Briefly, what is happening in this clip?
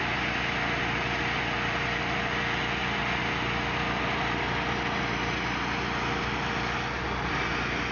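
Fire engine running steadily, a constant engine hum with a steady tone above it.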